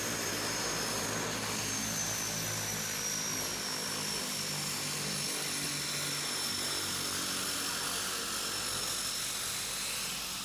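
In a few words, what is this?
turboprop aircraft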